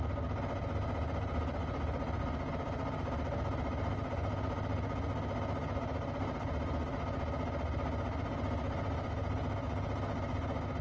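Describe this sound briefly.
Centec 2B horizontal milling machine with a disc cutter on its arbor, running steadily while taking an eighth-of-an-inch-deep cut through aluminium in one pass: a loud mechanical hum with several steady whining tones.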